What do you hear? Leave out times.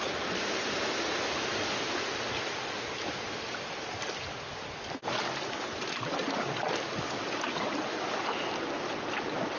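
Rushing river water and wind buffeting the microphone, heard from a canoe.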